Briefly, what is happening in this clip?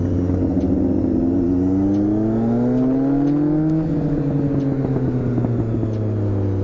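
Triumph Street Triple 675 inline-three motorcycle engine accelerating through the gears while riding.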